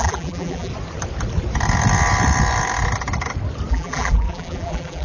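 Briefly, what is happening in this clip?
Wind buffeting the microphone and water rushing along the hull of a 29er skiff sailing under spinnaker.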